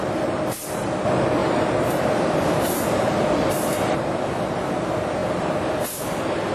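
Robotic pneumatic adhesive-dispensing cell running with steady machinery noise and a held hum. Four short hisses of compressed air are spread through it.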